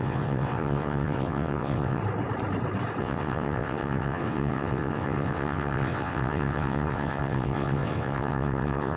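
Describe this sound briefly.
Engine running steadily at idle, heard close up in its engine compartment.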